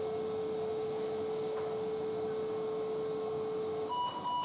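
Electrosurgical (electrocautery) unit's activation tone: one steady tone held for about four seconds, then it stops and a shorter, higher tone sounds near the end with a couple of sharp clicks.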